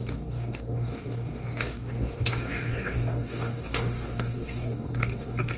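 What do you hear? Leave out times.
Close-up chewing and biting into breaded fried chicken, with crisp crunches and wet mouth sounds scattered through.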